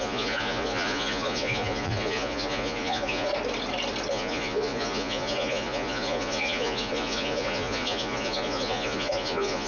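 Hybrid Cuban × Cayman rock iguana chewing and tearing leafy greens: irregular crisp little clicks and crackles over a steady hiss.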